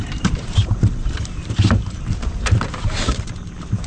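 Irregular knocks and low thumps from people moving about and handling gear on a bass boat's deck, the loudest about two seconds in.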